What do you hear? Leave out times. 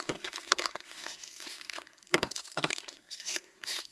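Loose stony dirt and chips of schist being scraped and shifted by hand while a detector target is dug out: a run of short, irregular scrapes and clicks of grit and stones.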